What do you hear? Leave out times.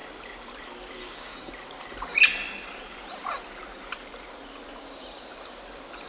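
Outdoor animal-call ambience.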